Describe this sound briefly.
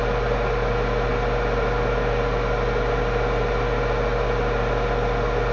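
Steady electrical hum and hiss with a constant mid-pitched tone, unchanging throughout.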